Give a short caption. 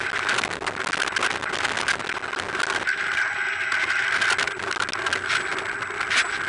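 Front tyre rolling fast over a wet, stony dirt trail: a steady loud rumble of tyre and wind noise, with constant rattling clicks from the camera's mount shaken over the stones.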